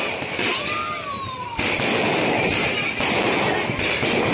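Diwali fireworks: a continuous hissing, crackling spray of firecrackers with sharp bangs cracking out every second or so, and a short falling whistle about a second in.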